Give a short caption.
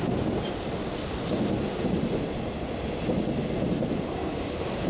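JR 201 series electric train pulling into the station.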